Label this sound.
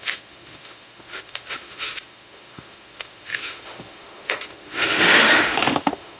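scrubbing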